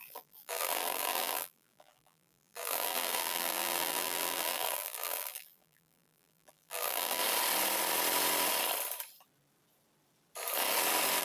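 Sewing machine stitching a seam through cotton fabric in four short runs, stopping and starting between them.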